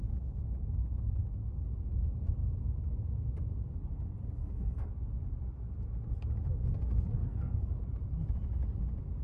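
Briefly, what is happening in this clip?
Car driving on a road, heard from inside the cabin: a steady low rumble of engine and tyres.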